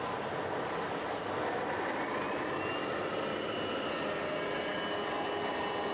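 Radio-controlled scale tipper truck driving, with a whine that rises in pitch about one and a half seconds in and then holds steady, over steady background noise.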